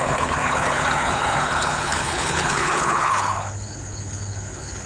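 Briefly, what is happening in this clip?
Large-scale garden model train, a Lehigh Valley diesel locomotive hauling freight cars, rolling along outdoor track, its wheels clicking over the rail joints with a low pulsing hum.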